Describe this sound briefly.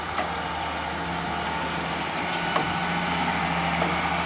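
Diesel engine of a hydraulic log loader running steadily as it loads logs onto a logging truck, with a few sharp knocks and clunks of logs and steel.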